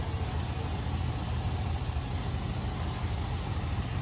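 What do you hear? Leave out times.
Dune buggy engine running as the buggy drives along a rough dirt trail, a steady low rumble with road and wind noise.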